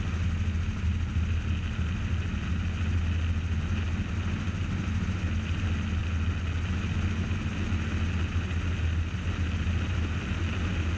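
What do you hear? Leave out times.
Helicopter in steady flight: rotor and engine running as a continuous loud low drone with a hiss higher up.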